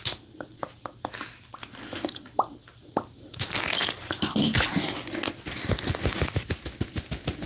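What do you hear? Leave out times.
Gloved hands rubbing, scratching and crinkling over a bare foot and ankle.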